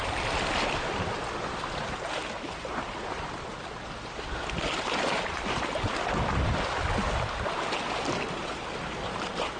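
Sea waves washing, with wind gusting on the microphone twice.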